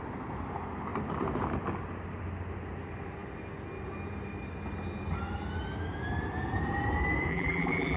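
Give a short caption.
San Diego Trolley light-rail train passing, its rolling rumble swelling and fading.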